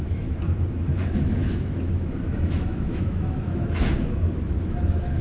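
Steady low rumble of a moving passenger train heard from inside a coach, with a few faint clicks and a short sharp hiss about three and a half seconds in.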